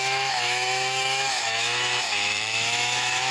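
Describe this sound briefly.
Chainsaws cutting through a thick felled tree trunk, for most of the stretch two saws at once, one of them a Stihl. Their two-stroke engines run near full throttle, the pitch sagging and recovering again and again as the chains bite into the wood.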